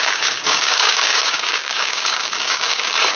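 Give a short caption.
Clear plastic packaging crinkling as gloved hands unwrap a new oil seal, a dense crackle throughout.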